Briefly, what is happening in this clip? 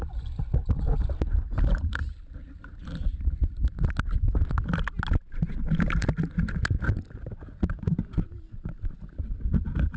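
Pool water splashing and sloshing around a waterproof action camera at the water's edge as a child jumps in and swims beside it, with many sharp knocks against the camera housing.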